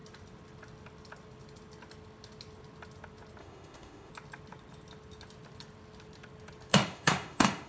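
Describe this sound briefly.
A hand-spun bicycle wheel on a stand, with a steady faint hum and scattered light ticks.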